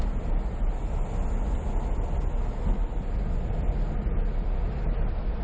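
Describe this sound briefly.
Steady engine and tyre noise of a car driving on a winding road, heard from inside the cabin.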